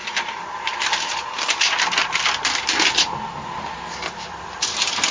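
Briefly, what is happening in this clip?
Pages of a 64-page Lighthouse stamp stockbook being handled and turned: irregular rustling and crinkling of the stiff pages and glassine interleaving sheets, with small clicks, coming in several bursts with short pauses between.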